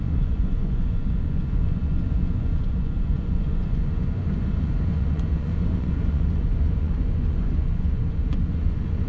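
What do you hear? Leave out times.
Steady low road rumble of a moving vehicle, heard from on board as it drives along a city road.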